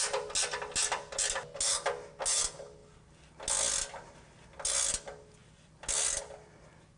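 Hand ratchet wrench clicking as it tightens a bumper mounting bolt: quick short strokes at about four or five clicks a second, then three slower, longer strokes about a second apart.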